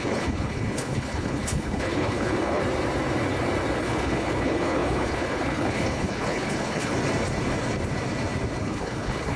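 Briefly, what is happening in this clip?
Steady mechanical running noise with a faint constant hum, broken by a few sharp clicks and knocks.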